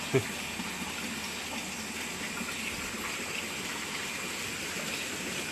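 Steady rush of water flowing into a concrete fish-rearing tank, with one brief sharp sound about half a second in.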